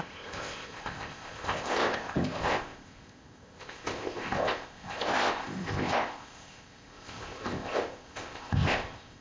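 Karate gi cloth swishing and snapping with each strike and turn, mixed with bare feet sliding and stepping on a wooden floor, in several short bursts. A heavier stamp lands near the end.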